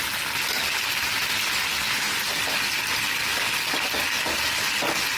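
Boiled chicken feet sizzling in a hot pan: a steady crackling hiss, with a few sharp pops near the start and in the last second or so.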